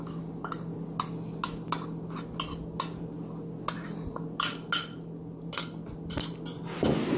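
Metal spoon tapping and scraping against glass bowls, a string of sharp clinks, as ground roasted spices are knocked out of a small glass bowl into a larger one.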